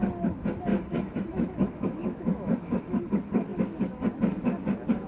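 Steam locomotive hauling a train of carriages toward the listener, its exhaust chuffing in a steady rhythm of about four beats a second.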